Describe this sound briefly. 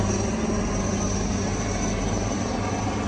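Two military helicopters flying overhead, their rotors and engines making a steady low drone.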